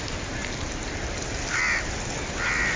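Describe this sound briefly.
A steady rush of wind and surf on the shore.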